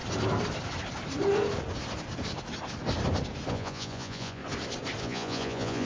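Rain falling steadily, with many small drips and splashes on wet pavement. A few faint, short, low calls sound about half a second and a second in.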